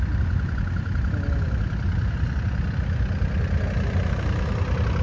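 Tractor engine running steadily at low revs, a continuous low-pitched sound with a fast, even firing beat.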